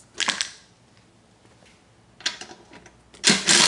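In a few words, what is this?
air blower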